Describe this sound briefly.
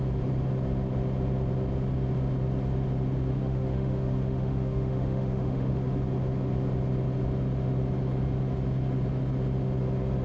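Car cabin noise at a steady highway cruise: a constant drone of engine and tyres with a strong low hum, unchanging throughout.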